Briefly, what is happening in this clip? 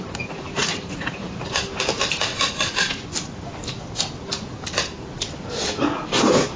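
A man eating noodles at close range: loud slurps and wet, smacking chewing, with quick runs of small mouth clicks between several longer slurps.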